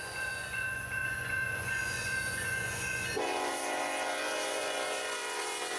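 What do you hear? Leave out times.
BNSF freight locomotive's air horn sounding in several blasts.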